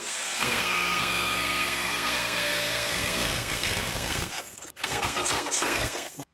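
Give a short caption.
Electric chisel hammer breaking up cured Chockfast epoxy chocking on a steel engine bed, hammering steadily.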